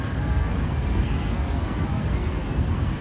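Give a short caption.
Steady downtown street traffic on rain-wet roads: a constant low rumble of cars and buses under an even hiss.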